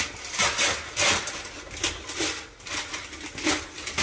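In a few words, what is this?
handling noise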